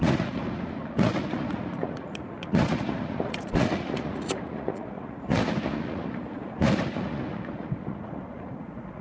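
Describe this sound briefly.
Aerial fireworks going off.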